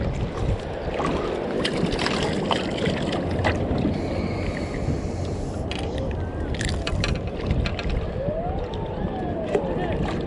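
Steady wind and water noise around a small fishing boat at sea, with faint voices and a few light clicks and knocks from handling about halfway through.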